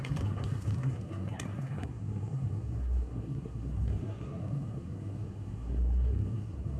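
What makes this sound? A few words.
simmering gravy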